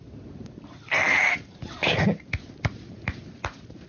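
Handling noises: a short hissing rustle about a second in, another brief rustle, then a run of sharp clicks and taps.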